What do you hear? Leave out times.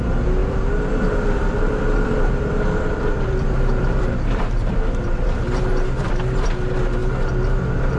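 Bobcat TeleSkid skid steer's diesel engine running under load as it pushes snow with a snow pusher, its pitch rising and falling with the throttle.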